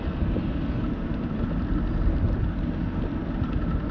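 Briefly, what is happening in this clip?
Wind buffeting the microphone of a camera riding on a moving bicycle: a steady low rumble, with a faint steady whine underneath.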